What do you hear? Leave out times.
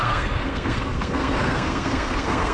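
Wind rushing over the microphone of a downhill mountain bike descending a wet dirt trail at speed, with tyre and bike rattle beneath.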